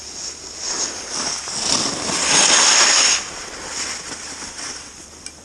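Skis scraping and skidding over hard-packed groomed snow. The scrape builds through a turn, is loudest about two and a half seconds in, and cuts off sharply, then eases into a softer hiss of skis gliding.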